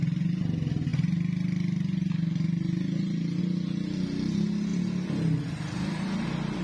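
A motorcycle engine running steadily at an even speed.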